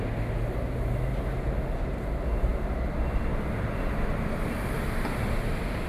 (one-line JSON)
{"title": "Taipei, Taiwan - Under the MRT track", "date": "2012-11-03 10:24:00", "latitude": "25.11", "longitude": "121.52", "altitude": "8", "timezone": "Asia/Taipei"}